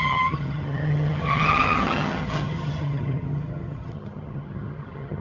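Tyres squealing as a Volkswagen Golf hatchback slides hard through tight slalom turns on asphalt: a short squeal at the start and a longer one about two seconds in. Under it the engine revs up, then falls away and fades after about four seconds.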